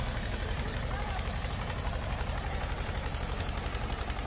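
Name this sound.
tractor engine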